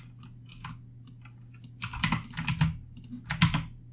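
Typing on a computer keyboard: quick runs of keystrokes in the first second, again between about two and three seconds in, and a few more near the end, with short pauses between.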